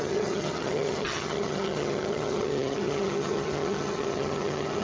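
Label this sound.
machinery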